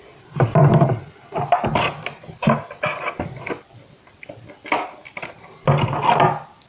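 Clear plastic blister packaging and a plastic action figure being handled, giving irregular crackles, clicks and light knocks in uneven clusters.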